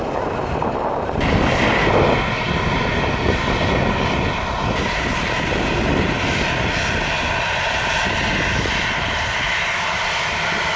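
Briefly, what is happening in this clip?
Boeing 737 jetliners' turbofan engines running at low taxi power as the aircraft roll along the taxiway.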